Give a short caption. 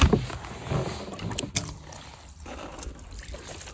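Water poured and splashed over a rough-sawn white oak board, with a few light knocks.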